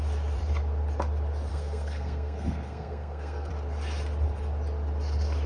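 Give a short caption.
Pages of a softcover book turned by hand: paper rustling and sliding in several short bursts, with a few light taps, over a steady low hum.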